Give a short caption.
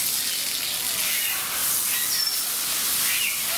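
Water from a garden hose spraying onto a concrete enclosure floor, a steady hiss.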